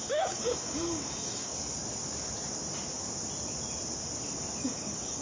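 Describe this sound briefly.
Insects droning steadily in a high-pitched, unbroken buzz.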